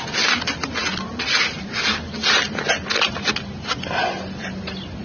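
Hand scraping and pressing coarse sand around plastic molds: irregular gritty scrapes and rustles, with one sharper click a little over two and a half seconds in, thinning out over the last two seconds.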